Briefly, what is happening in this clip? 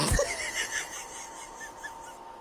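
A kitten's short, high, squeaky cry with its mouth wide open, cut off abruptly.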